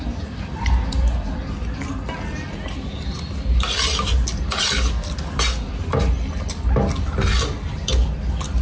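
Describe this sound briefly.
Metal spoon and fork clinking and scraping on a plate as rice is scooped up, in short irregular strokes over a steady low hum.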